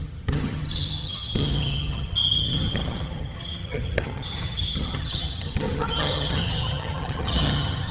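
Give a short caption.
Family badminton rally in a large, echoing gym: repeated sharp racket hits on the shuttlecock, footsteps and short high sneaker squeaks on the wooden floor, with indistinct voices in the background.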